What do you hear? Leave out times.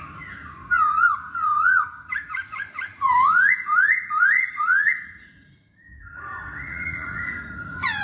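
Masked laughingthrush (poksay Hongkong) singing: varied loud whistled phrases and runs of rising, slurred whistles, in bouts broken by short pauses.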